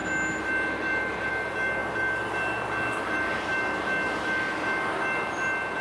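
Railroad grade-crossing bells ringing steadily in a pulsing rhythm while the crossing gates rise after the train has cleared.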